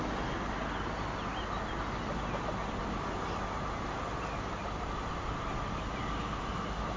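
Distant red regional electric multiple unit approaching, a steady even rumble and hiss from the train with faint short chirps over it.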